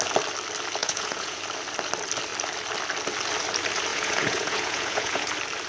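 Raw chicken pieces deep-frying in hot oil in a stainless steel pan: a steady sizzle with scattered pops and crackles.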